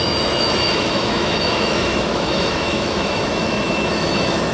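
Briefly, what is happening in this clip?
Jet airliners, among them a McDonnell Douglas MD-11 and a DC-9, taking off one after another with a loud engine roar.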